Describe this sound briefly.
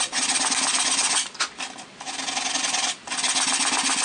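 Fine 220-grit sandpaper rubbed by hand along the grain of oak veneer, a soft scratchy hiss in long strokes with short pauses between them.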